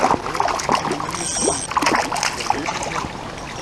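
A hooked brook trout splashing at the pond's edge as it is landed, with scattered knocks and scuffs of boots on rock. A last single knock comes near the end.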